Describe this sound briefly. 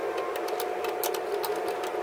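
Light metallic clicks and taps of a small wrench working the brake lever's pivot bolt on a Vespa GTS 300 handlebar.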